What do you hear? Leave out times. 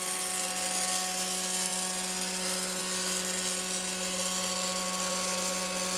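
Twin MIG/MAG welding torches of an automatic circumferential welding machine welding the seams of an LPG cylinder: a steady hiss from the arcs, set at about 254 A and 27.6 V, over a steady hum from the machine.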